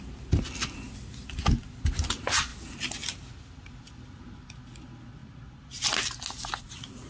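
Silver coins in clear plastic flips being handled with cloth-gloved hands: a scatter of small clicks and plastic rustles, with a quiet stretch in the middle.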